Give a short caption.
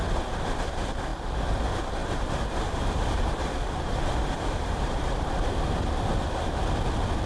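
Steady road noise of a car being driven: engine and tyres with a deep, even low rumble.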